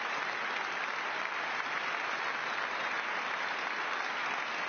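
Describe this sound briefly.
A large audience applauding, a dense, steady clapping that holds throughout.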